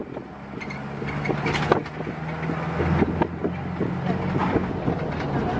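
Inside a moving vehicle: the engine runs with a steady low hum and road noise, and short knocks and rattles come at irregular moments.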